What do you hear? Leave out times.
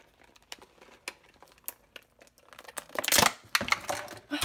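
Clear plastic packaging crinkling as hands pull it open: scattered crackles.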